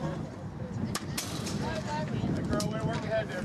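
A pitched softball smacking into the catcher's leather mitt, a sharp snap a little over half a second in. Voices of players and spectators call out around it.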